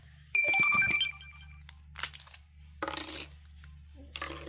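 A loud metallic clatter with a ringing tone that fades over about a second, starting about half a second in, followed by a brief rustle about three seconds in.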